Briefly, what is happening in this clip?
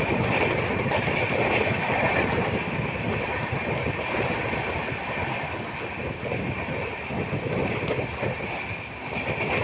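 Passenger train running at speed, heard close up from an open coach door: wheels clattering over the rail joints, with a steady high tone from the wheels on the rails.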